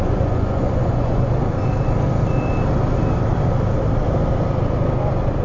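Yamaha Exciter 155 VVA's single-cylinder engine running steadily on a slow ride, recorded close to the engine.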